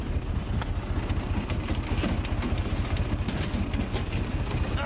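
Diesel engine of a UTB Universal U445 tractor running steadily, driving a PTO-powered screw cone log splitter, with a few sharp cracks as wood splits on the cone.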